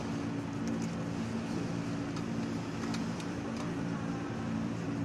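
A machine's steady hum with a few light ticks.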